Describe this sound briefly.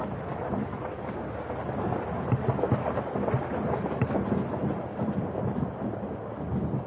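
Jeep Wrangler Rubicon's tyres rolling over a loose gravel track.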